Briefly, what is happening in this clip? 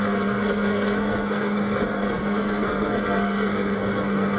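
Radio-controlled boat's motor running steadily under way, heard close up from on board.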